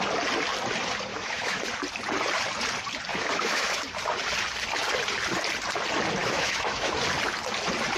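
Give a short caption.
People wading in chest waders through a shallow, flowing river: irregular splashing and sloshing of water around their legs over the steady rush of the stream.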